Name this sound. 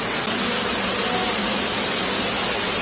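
waterfall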